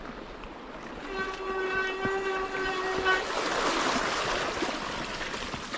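A steady, single-pitched squeal held for about two seconds, then rushing, splashing river water that is louder than the squeal, beginning about three and a half seconds in.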